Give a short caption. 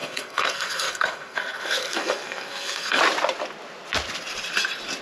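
Litter being handled by hand: a plastic bag rustling and crinkling, with bottles and cans clinking, in irregular bursts.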